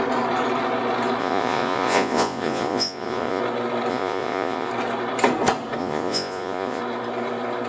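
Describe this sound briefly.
Buffalo Jr ironworker running: a steady motor-and-flywheel hum, broken by several sharp cracks as it shears and punches steel.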